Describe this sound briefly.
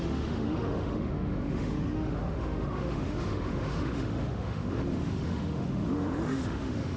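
Several dirt bike engines revving up and down over one another as riders work their bikes up a steep, rutted hill climb. The camera rider's own engine is close by.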